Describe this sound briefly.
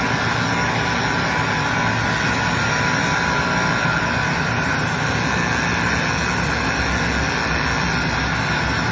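Corded electric dog grooming clipper with a #7 blade running steadily as it shaves a shih tzu's back leg, a constant motor hum.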